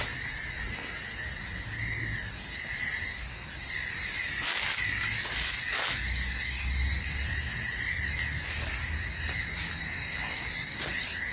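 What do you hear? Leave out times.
Aerosol spray can of Krylon Color Max gloss black paint hissing as it is sprayed through a pistol-grip spray handle.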